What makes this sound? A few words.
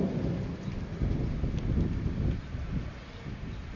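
thunder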